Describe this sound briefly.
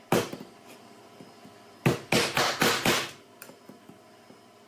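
Knife chopping through frozen duck breast onto a wooden cutting board.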